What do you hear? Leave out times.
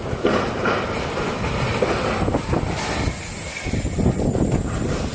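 Strong storm wind gusting and buffeting the microphone in a continuous rushing rumble, with scattered knocks and rattles of blown debris.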